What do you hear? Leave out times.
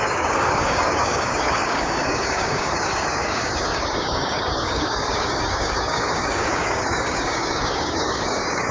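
Steady rushing of a shallow rocky mountain stream.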